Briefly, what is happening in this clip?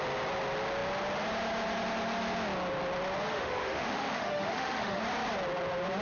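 Motor and propeller whine of a radio-controlled aircraft, heard through its onboard camera, rising and falling in pitch with the throttle.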